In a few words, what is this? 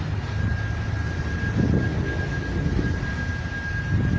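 crow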